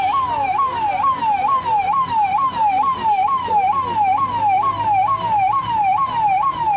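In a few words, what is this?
siren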